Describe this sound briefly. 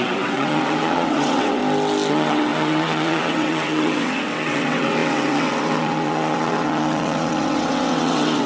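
Car doing a burnout.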